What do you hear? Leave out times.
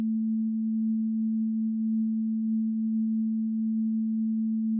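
A steady, pure, low tone held unbroken without any change in pitch or loudness.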